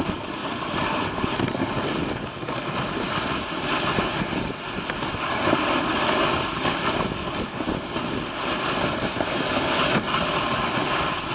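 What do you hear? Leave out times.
Dog sled underway: a steady, rough rushing and scraping noise of the sled moving along the trail, with wind buffeting the microphone.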